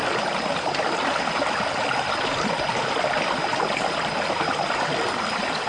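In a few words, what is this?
stream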